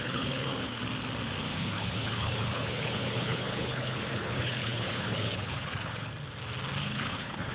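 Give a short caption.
Several demolition derby stock cars' engines revving hard at once, their pitches rising and falling over one another as the cars accelerate and ram.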